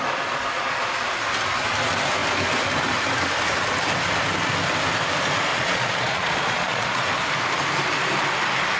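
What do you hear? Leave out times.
Model trains running on the layout's track: a steady rolling hiss and rattle of wheels and motors, with light clicking over the rails.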